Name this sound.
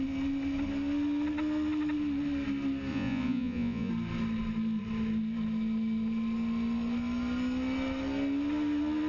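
motorcycle engine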